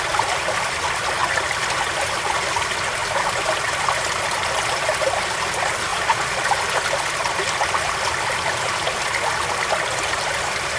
Austin, TX, USA - Gurgling Spring & Faint Conversation
Recorded with a Marantz PMD661 and a pair of DPA4060s.